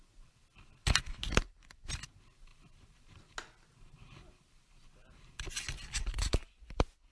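A partly filled plastic water bottle flipped onto a table, landing with a couple of sharp thuds about half a second in. Near the end there is a louder stretch of rustling and knocking as the wearer moves about.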